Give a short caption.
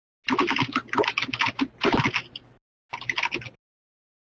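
Typing on a computer keyboard: short runs of keystrokes separated by pauses as a text message is typed out.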